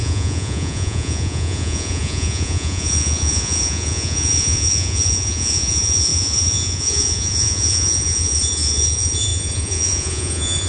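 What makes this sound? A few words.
passenger train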